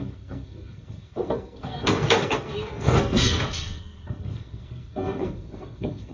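Irregular knocks and clatter of hands working on a plastic barrel and its fitting, with a louder pitched, voice-like sound around the middle.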